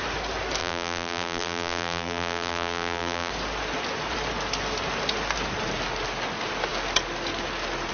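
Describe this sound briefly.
Steady, rain-like hiss with scattered crackles and clicks, over faint sustained low tones.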